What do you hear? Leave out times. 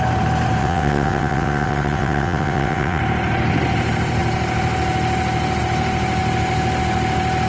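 Inboard engine of an abra, a small wooden creek ferry, running steadily under way, with a steady high whine over the low engine note.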